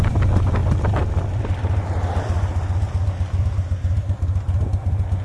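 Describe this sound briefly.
2007 Harley-Davidson Softail Custom's Twin Cam 96B V-twin running as the bike is ridden.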